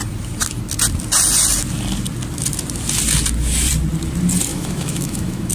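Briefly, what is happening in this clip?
A small firework's fuse being lit with a flame: scattered short crackles and hissing rustles.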